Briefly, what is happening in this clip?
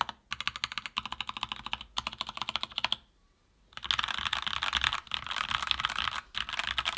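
Keychron K14 mechanical keyboard with Gateron Red linear switches being typed on: fast runs of keystrokes in several bursts with short pauses.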